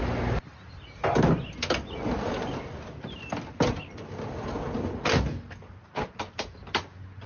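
A steady machine hum stops abruptly about half a second in. It is followed by scattered knocks and clatters, two of them loud, and a quick run of clicks near the end.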